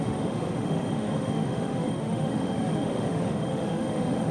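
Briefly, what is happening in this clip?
Helicopter in flight heard from inside the cockpit: a loud, steady engine and rotor drone with several constant high whines running over it.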